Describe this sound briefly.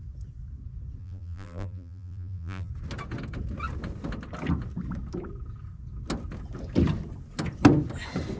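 Irregular knocks and thumps on an aluminum boat as the angler moves about the deck, over a steady low rumble.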